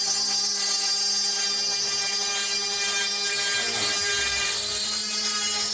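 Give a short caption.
SmartCNC SCR5040 CNC router spindle running steadily while its small end mill cuts a curved groove into an acrylic sheet: a constant whine with a hiss of cutting.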